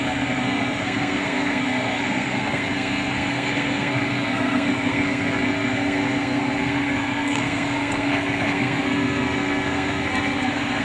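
Truck crane's diesel engine running steadily under load while lifting, with a steady hum over it; a single brief knock about ten and a half seconds in.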